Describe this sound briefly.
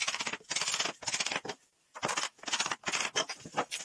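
Hand woodworking tools working wood: strokes of a frame saw cutting, and later hand-plane strokes shaving a board. The sound comes in short bursts broken by brief silences.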